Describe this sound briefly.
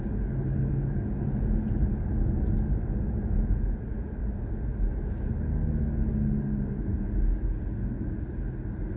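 BMW i4 M50 electric car driving, heard from inside the cabin: a steady low rumble of road and tyre noise.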